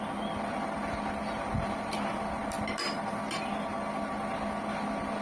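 A few short clinks of a metal spoon against a glass serving bowl, the loudest about two and a half seconds in, over a steady electrical hum.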